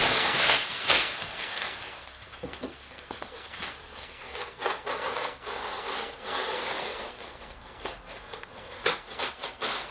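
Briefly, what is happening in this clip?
Cardboard and plastic wrapping being cut with a sharp Spyderco folding knife and pulled away.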